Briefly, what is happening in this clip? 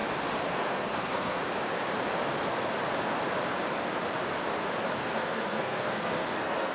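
Floodwater rushing in a creek in flash flood, a steady loud roar of turbulent water with wind buffeting the microphone.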